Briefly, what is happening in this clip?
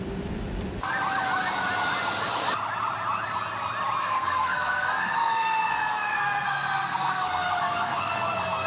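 Several emergency-vehicle sirens sounding at once, mixing slow rising and falling wails, a long falling tone and a rapid yelp.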